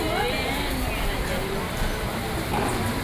Ln., Linyi St., Zhongzheng Dist., Taipei City - Traditional markets